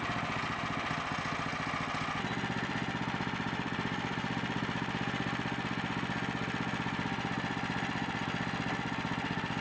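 Gasoline engine of a Woodland Mills portable bandsaw mill running steadily. About two and a half seconds in, a higher whine above the engine note falls away and the engine carries on running.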